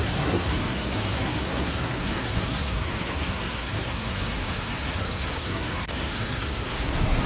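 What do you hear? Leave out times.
Steady rain with rolls of thunder.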